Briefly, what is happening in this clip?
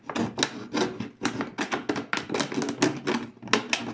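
An ordinary table knife sawing and stabbing through the thin wall of a 5-litre plastic bottle. The plastic crackles and clicks in quick, irregular strokes, with a few short pauses.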